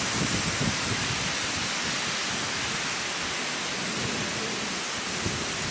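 Wind blowing outdoors: a steady rushing hiss with low rumbling gusts buffeting the microphone, strongest near the start and again about four to five seconds in.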